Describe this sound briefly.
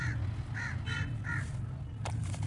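Wet sloshing and squelching of hands kneading and crushing soft cement lumps in a bucket of grey watery slurry.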